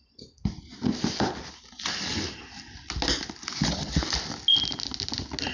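Cardboard shipping box being slit along its packing tape and pulled open: knocks and scrapes of the cardboard flaps, and a fast crackling rip of packing tape coming away about four and a half seconds in.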